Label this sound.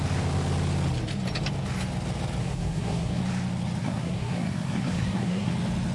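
car engine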